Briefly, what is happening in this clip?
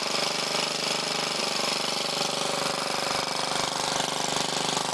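Vintage Briggs & Stratton single-cylinder engine running steadily with a rapid, even firing rhythm.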